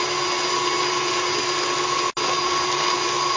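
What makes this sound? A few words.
stand mixer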